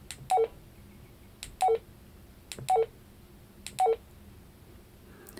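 Baofeng UV-5R handheld transceiver's key beep, four times about a second apart as the down arrow is pressed, each beep a short two-note tone stepping down in pitch with a faint key click just before it. Each beep marks one 2.5 kHz step down in the tuned frequency.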